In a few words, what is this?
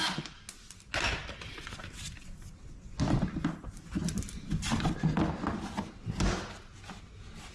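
cordless drill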